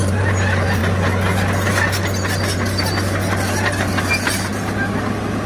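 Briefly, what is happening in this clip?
Heavy diesel construction machinery running loud, with many small knocks and rattles over a steady low engine hum.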